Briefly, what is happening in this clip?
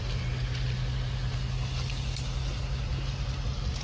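An approaching diesel train.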